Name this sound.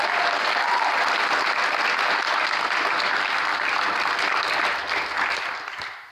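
applause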